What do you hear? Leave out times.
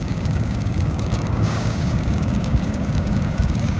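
A burning car and roadside grass fire crackling and hissing, with a few sharp pops.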